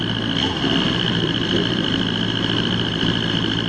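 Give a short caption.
Vehicle engine idling steadily.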